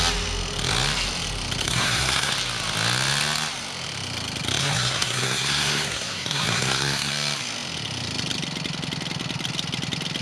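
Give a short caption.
Gasoline engine of a large RC Cessna 182 model, a 111 cc DLE twin-cylinder two-stroke, run on the ground.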